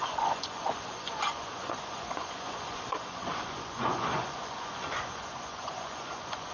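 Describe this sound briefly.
Scattered sharp clicks and taps of a spoon against small plastic bowls and containers as they are handled, over a steady high chirring of insects.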